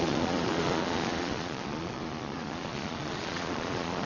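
Ocean surf breaking and washing up the sand in a steady rush, swelling slightly in the first second, with wind rumbling on the microphone.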